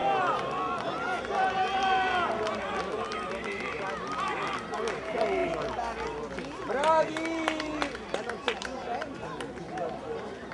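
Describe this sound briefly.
Children's voices shouting and calling across an outdoor rugby pitch.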